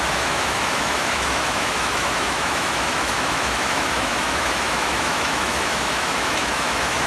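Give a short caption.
Heavy rain falling steadily on the ground and foliage, an even hiss with no let-up.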